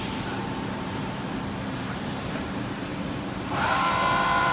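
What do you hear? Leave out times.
WFL M60 CNC turning-milling center running under power: a steady hum with several high whining tones.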